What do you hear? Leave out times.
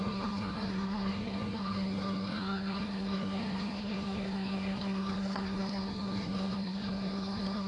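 Steady cabin drone of a CRJ200 regional jet taxiing, its twin rear-mounted General Electric CF34 turbofans at taxi power.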